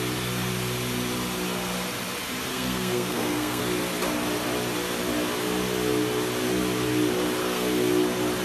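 Steady machinery noise: a broad hiss with a low droning hum whose pitch shifts every second or so, and the hum stops near the end.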